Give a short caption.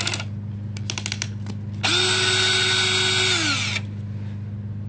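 Electric driver backing out the screws of an X-Maxx RC truck's rear differential cover.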